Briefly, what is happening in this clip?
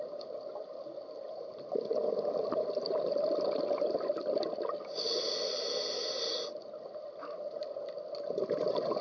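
Scuba diver breathing through a regulator underwater.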